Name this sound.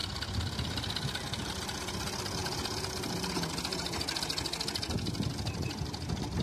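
tractor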